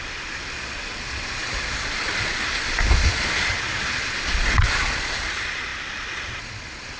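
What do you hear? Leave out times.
Whitewater rapid rushing around a kayak, a steady rush of fast water over rocks.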